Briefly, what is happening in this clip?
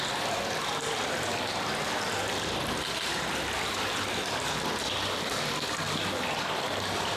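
Steady trickle and splash of water from a courtyard fountain, with a couple of brief clicks.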